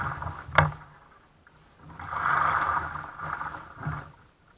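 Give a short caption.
Plastic kayak being worked through fallen branches.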